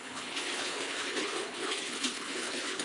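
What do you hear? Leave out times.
Hornby OO-gauge Battle of Britain class model steam locomotive running on its track: a steady electric motor whirr and wheel rumble with a few sharp clicks.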